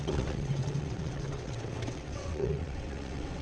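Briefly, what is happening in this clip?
Side-loading garbage truck (Heil Rapid Rail on an Autocar WX64) heard from inside its hopper: the engine runs steadily under scattered knocks and clatter of recyclables and the body.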